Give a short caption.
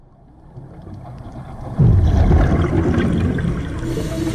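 Scuba diver's breathing recorded underwater through the camera housing: bubbling, rumbling exhalations from the regulator.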